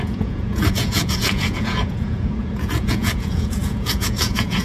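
Kitchen knife dicing a yellow onion, a quick run of crisp cutting strokes through the layers, with a short pause about two seconds in before the strokes resume.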